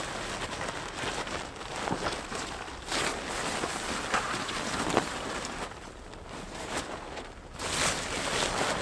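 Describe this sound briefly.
Fabric of a Naturehike Spire one-person tent's rainfly rustling and crinkling as it is spread out and raised on a wooden pole, with footsteps and kneeling in snow. A few short, sharp knocks come at irregular moments.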